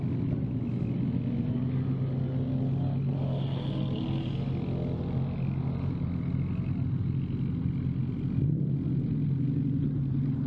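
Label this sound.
car engine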